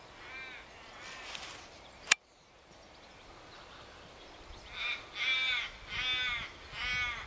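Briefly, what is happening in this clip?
A crow cawing in two runs of repeated caws.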